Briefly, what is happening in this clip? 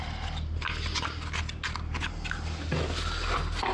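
Screwdriver and hands working on the engine of a Husqvarna 553RBX backpack brush cutter: irregular small clicks, taps and scrapes against the plastic housing and carburettor area, over a faint steady low hum.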